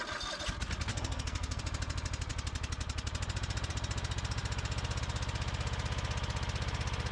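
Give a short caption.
Air-cooled engine of a Craftsman snowblower starting.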